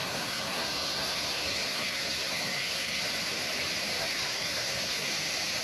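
Small waterfall spilling over rock ledges into a shallow pool: a steady, even rush of falling water.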